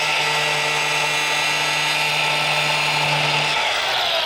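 Milwaukee angle grinder with a thin cut-off wheel running at speed, cutting a car body panel along a taped line. About four seconds in it is lifted off and released, and its whine falls in pitch as the wheel spins down.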